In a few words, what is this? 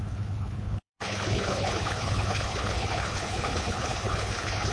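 fountain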